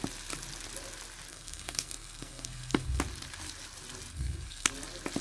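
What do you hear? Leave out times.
Red mullet sizzling in their juices in a metal tray on a charcoal grill.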